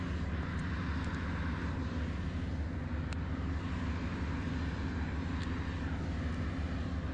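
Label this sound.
engine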